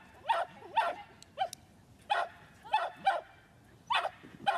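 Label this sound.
dog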